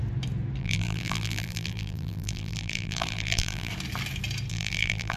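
Roasted peanuts rubbed by hand in a perforated steel sieve to strip their papery skins: a dry crackling rustle with many small clicks of nuts against the metal.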